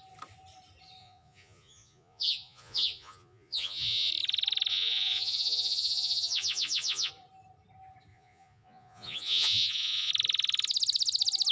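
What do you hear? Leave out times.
Domestic canary singing.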